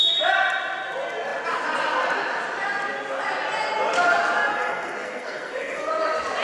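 Several people shouting and calling out in a large, echoing sports hall during a wrestling bout, their voices overlapping. A sudden sharp sound just after the start is the loudest moment.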